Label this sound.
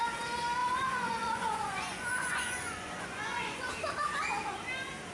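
children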